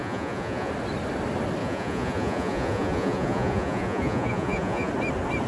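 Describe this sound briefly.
Ocean surf breaking and washing steadily.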